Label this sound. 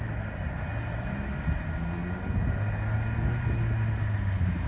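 freight train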